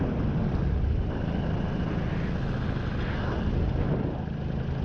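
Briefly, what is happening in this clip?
Paramotor engine and propeller running steadily in flight, a continuous motor drone.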